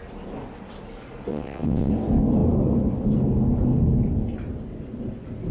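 Thunder rolling in a long low rumble that builds about one and a half seconds in and eases off a few seconds later, swelling again near the end, over rain falling.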